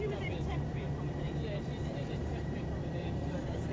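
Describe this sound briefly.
Inside a moving coach: a steady low drone of the engine and road noise, with passengers talking indistinctly over it.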